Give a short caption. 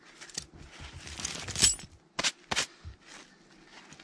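Steel rigging chain and hooks clinking, clanking and rattling as they are handled and pulled, in an irregular series of knocks, with crunching and rustling of deep snow underfoot.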